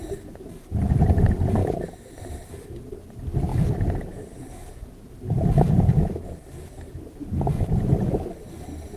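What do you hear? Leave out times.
A diver's breathing underwater.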